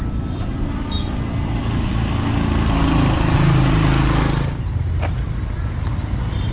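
A motor vehicle passing close by on the road, over a steady low rumble: its engine and tyre noise build to their loudest about three and a half seconds in, then drop away suddenly.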